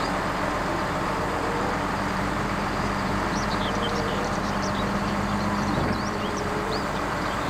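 Flatbed tow truck's engine running steadily with a low, even drone. Birds chirp now and then.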